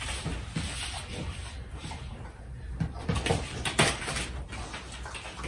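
A dog's paws pattering and scuffing on foam floor mats, with a louder thump about three and a half seconds in as it lands from a jump.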